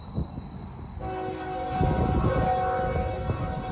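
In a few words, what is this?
train horn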